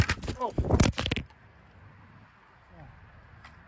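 Pepper tree branches being snapped by hand: a quick run of sharp cracks and rustling over the first second and a half, with a short grunt among them. It then cuts off to near silence.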